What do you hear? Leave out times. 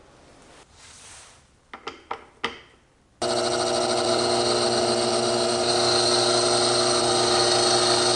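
A few light metal clicks.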